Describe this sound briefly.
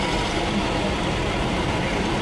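Steady car engine and road noise heard from inside the cabin of a car creeping through city traffic.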